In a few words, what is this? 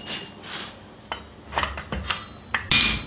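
hammer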